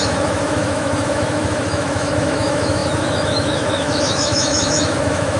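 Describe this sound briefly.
Honeybees buzzing in a steady hum around their opened nest as the comb is cut out.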